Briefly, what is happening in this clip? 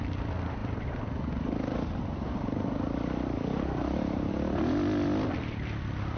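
Dirt bike engine running under load, revving up and down again and again with the throttle as the bike is ridden along a dirt trail, heard from on board.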